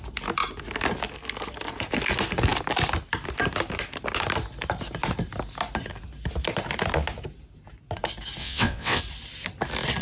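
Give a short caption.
Inflated latex modelling balloons being twisted, bent and squeezed by hand.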